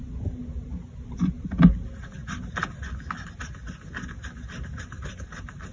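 Light clicks and scratches of a small screwdriver and fingers working the battery screws in an opened MacBook Pro, with two sharper knocks about a second and a half and two seconds in, then a run of faint ticks.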